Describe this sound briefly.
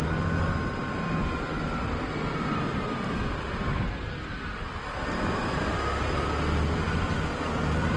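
Open-top double-decker bus driving along, heard from its open upper deck: a steady low rumble of engine and road, with a whine that slowly rises and falls in pitch as the bus changes speed.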